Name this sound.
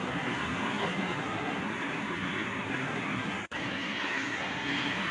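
ocean waves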